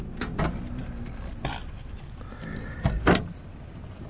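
Cockchafers (maybugs) in a lit moth trap knocking against the perspex and light tube: a few sharp taps at uneven intervals, the loudest about three seconds in.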